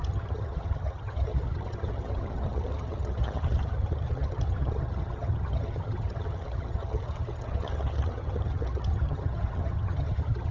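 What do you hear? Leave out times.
Steady, unbroken rushing water like a flowing stream, with a deep low rumble underneath.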